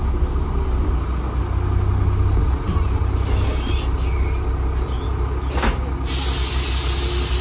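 TransBus Trident double-decker bus's diesel engine running under way, as heard on the upper deck, its low note dropping about two and a half seconds in. There are high squeaks and one knock about five and a half seconds in, then a steady hiss near the end.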